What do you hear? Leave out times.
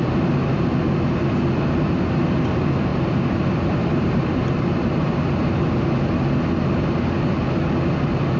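Steady cabin noise in a Boeing 737-800 airliner, its CFM56-7B engines and airflow making a constant low, even rumble with no change in pitch or level.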